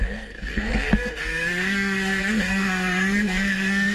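Motocross bike engine under way: it revs up over the first second or so, holds a steady high pitch, then drops and fluctuates as the throttle is eased near the end. A single sharp knock about a second in.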